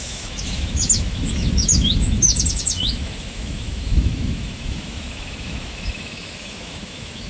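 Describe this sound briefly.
Countryside ambience.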